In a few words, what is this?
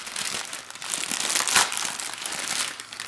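plastic bag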